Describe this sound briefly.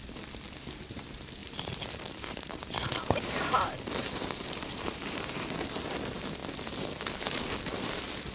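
Wood campfire crackling and sizzling under quail roasting on a skewer over the flames.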